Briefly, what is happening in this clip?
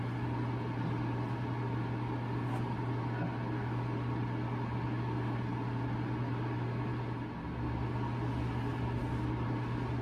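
Steady machine hum in a small room: a constant low drone with fainter steady tones above it, unchanging throughout, with a couple of faint clicks.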